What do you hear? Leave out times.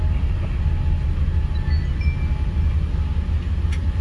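Steady low rumble inside a jet airliner's cabin: engine and airflow noise on the arrival into the airport, with a few faint clicks.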